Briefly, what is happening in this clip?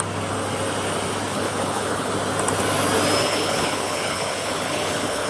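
Miele S6220 Cat & Dog cylinder vacuum cleaner running.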